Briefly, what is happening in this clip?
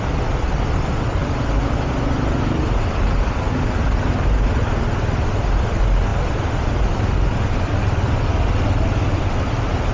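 Ruiru River in flood, over its banks, rushing through rapids as a steady, unbroken noise.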